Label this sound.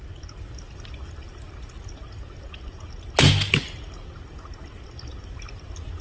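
bow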